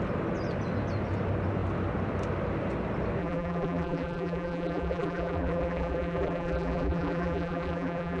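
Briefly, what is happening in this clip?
Steady low drone of a large car carrier's engines and machinery, with a constant hum under a wide rushing noise.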